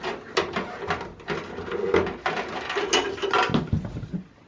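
Cables and plastic connectors being pulled out inside a steel desktop computer case: irregular rustling of wiring and handling clicks, with one sharp click near the end.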